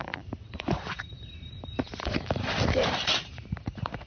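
Footsteps and rustling in leaves and brush, with scattered small snaps and knocks of handling, and a louder sharp crackle near the end.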